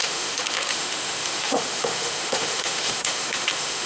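Scattered small metallic clicks and taps, about a dozen, the loudest about three seconds in: an Allen key, small machine screws and lock washers being worked and handled as a bearing cap comes off a Kleinschmidt TT-98 teletype's frame.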